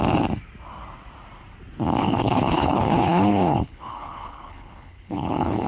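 Domestic cat snoring in its sleep: three rasping snores a few seconds apart with quieter breaths between them, the middle one the loudest and ending in a short whistling squeak.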